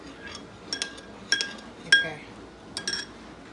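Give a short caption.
A metal spoon clinking against a glass bowl while it stirs a melted-butter sauce.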